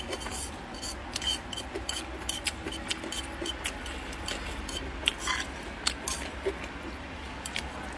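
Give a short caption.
Chopsticks scraping and clicking against a plate as the last grains of rice are gathered up: many sharp taps.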